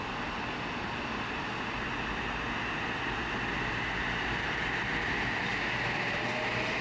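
Kawasaki M8 electric multiple-unit commuter train approaching, its wheel and running noise growing steadily louder. A high whine comes in near the end as it draws close.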